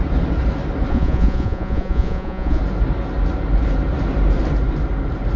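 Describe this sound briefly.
Interior of a Scania single-decker bus on the move: the rear-mounted diesel engine running with a deep, steady rumble, the engine note shifting a few times, over road noise and light rattles from the cabin.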